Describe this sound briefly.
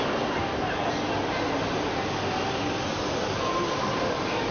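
Steady mechanical hum and rumble of a shopping-mall interior, with the running escalators and building ventilation, echoing in a large tiled atrium, with faint indistinct voices underneath.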